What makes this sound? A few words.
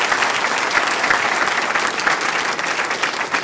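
audience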